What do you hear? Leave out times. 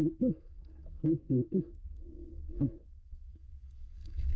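Muffled sloshing and gurgling of water close to the microphone, over an uneven low rumble that comes and goes.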